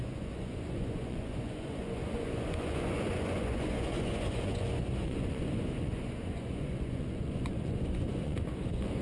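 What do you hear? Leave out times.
A car driving along a town street, heard from a camera on its bonnet: a steady low rumble of wind buffeting the microphone, mixed with road and engine noise.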